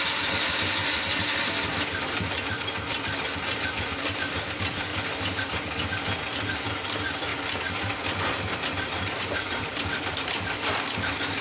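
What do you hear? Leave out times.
A small metal lathe running, its drive giving a fast, even ticking.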